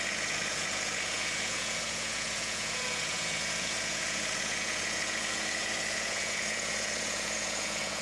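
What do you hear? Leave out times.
Kubota three-cylinder diesel engine of a compact tractor running steadily at idle.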